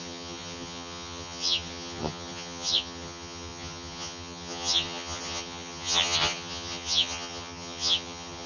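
Agitated honeybees buzzing around the open hives, one passing close with a falling buzz, over short high falling chirps that come about once a second.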